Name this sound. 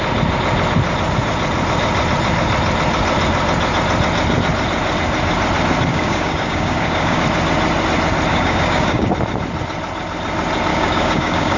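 truck engine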